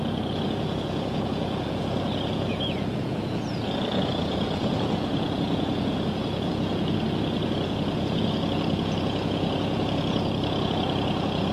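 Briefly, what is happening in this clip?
Engine of the gravel pit's water pump running steadily, a constant drone made of many evenly spaced low tones.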